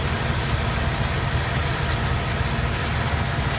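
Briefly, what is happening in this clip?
Engine-driven welding machine on a pipeline rig running steadily.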